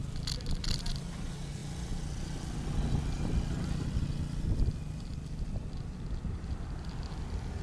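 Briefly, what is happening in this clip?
Wind buffeting the microphone of a handlebar-mounted camera on a moving bicycle, a steady low rumble mixed with road noise.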